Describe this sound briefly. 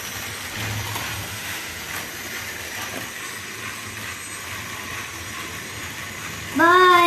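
Small battery toy motor driving a train of interlocking plastic gear bricks, giving a steady whir of meshing plastic teeth.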